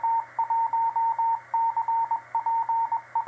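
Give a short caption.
Morse code (CW) signal on the 6-meter amateur band heard through an Icom IC-746PRO transceiver's speaker: a single steady beep tone keyed in dots and dashes over band hiss.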